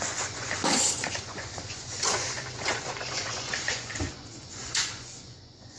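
Scattered sharp knocks and clacks from a baby's activity jumper and its plastic tray toys as the baby moves and bounces in it, the loudest about half a second in, over a low steady hum.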